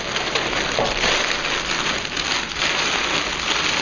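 Packaging crinkling and rustling as it is handled and opened, with one sharp click about a second in.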